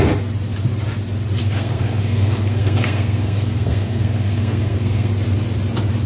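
A steady low hum, with one short thump just after the start and a few faint clicks.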